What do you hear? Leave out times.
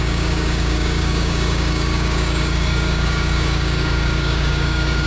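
Wood-Mizer LT15 portable band sawmill running steadily as its band blade cuts lengthwise through a pine cant. The engine note shifts a few times.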